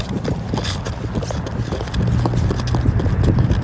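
Ice skate blades clicking and scraping on rough pond ice in quick, irregular strokes, over a low steady rumble.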